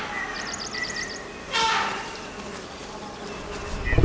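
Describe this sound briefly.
Insects chirping in short, high, repeated trills, with swishes of rustling between them.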